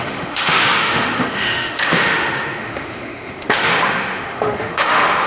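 Heavy hex dumbbells knocking against a metal dumbbell rack: about half a dozen sharp, irregular knocks as the weights are set down and shifted.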